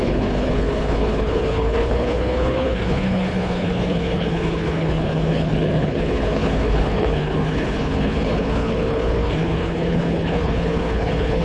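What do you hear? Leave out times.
Sportbike engine under hard riding, its pitch rising and falling with the throttle and stepping abruptly at gear changes.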